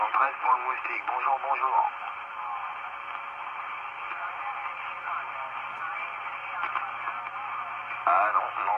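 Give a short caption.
Marko CB-747 CB radio's speaker hissing with band-limited static, with a steady whistle under it and faint, unclear voices of other stations coming and going.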